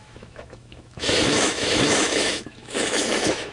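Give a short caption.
A person slurping spicy instant ramen noodles.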